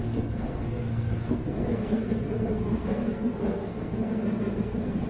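Shizuoka Railway 1000 series electric train running along the line, heard from inside the front of the car: a steady rumble of wheels on rail with a low hum.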